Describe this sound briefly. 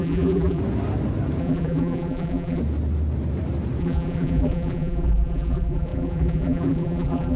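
Boat engine running steadily under way, a constant low drone, over the rush of the churning wake and spray against the hull.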